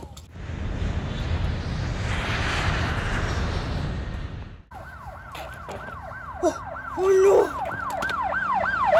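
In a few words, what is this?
siren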